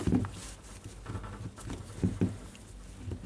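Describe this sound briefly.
Irregular light clicks and knocks of metal and hard plastic parts being handled: the impact wrench's metal hammer housing being fitted into its plastic clamshell half.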